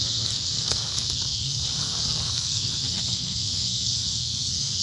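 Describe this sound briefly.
Steady, high-pitched chorus of night insects over a low rumble.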